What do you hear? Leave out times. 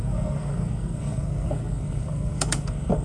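Steady low rumble with a faint high whine, and a few faint clicks and taps of hose clamps and rubber fuel hoses being refitted to a diesel fuel filter housing.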